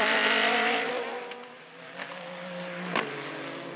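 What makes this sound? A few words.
race car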